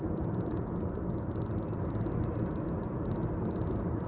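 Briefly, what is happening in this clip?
A car driving along a road, heard from inside the cabin: steady road and engine noise.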